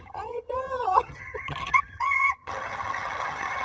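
A few short, high-pitched cries that rise and fall, then, after a sudden cut, the steady rush of flowing river water.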